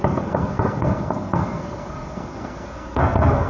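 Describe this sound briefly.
Aerial fireworks shells bursting far off.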